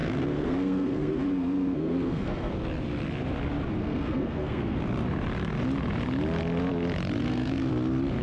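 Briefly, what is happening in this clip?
A competition engine revving hard, its pitch rising and falling quickly as it is worked up and down, over a continuous rush of noise.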